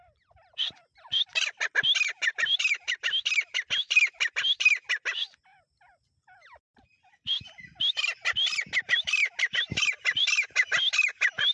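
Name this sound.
grey francolin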